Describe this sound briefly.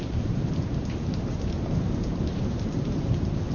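Thunder rumbling on with no break between claps, over steady rain pattering.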